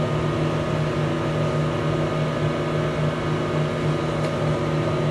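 Steady room hum: a low electrical buzz with a constant hiss, and a faint tick about four seconds in.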